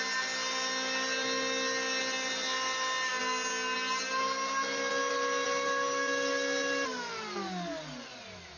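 Electric hand planer, mounted upside down in a jig, running steadily with the hiss of its blades shaving a small wooden stick. About six and a half seconds in it is switched off, and its motor whine falls in pitch and fades as the cutter head spins down.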